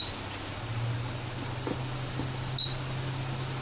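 Hot air rework station beeping twice, two short high beeps about two and a half seconds apart, over a low steady hum that rises slightly in pitch about a second in, as the station is set up to reflow a MOSFET on the graphics card.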